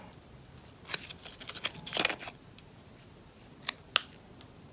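Hands handling a phone box's paper and cardboard packaging and its cable: about a second in, a second of close paper rustling and scraping with small clicks, then two sharp clicks about a second and a half later.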